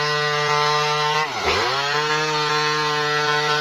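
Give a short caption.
Small Maestro two-stroke chainsaw running at full throttle, ripping a felled coconut palm trunk lengthwise.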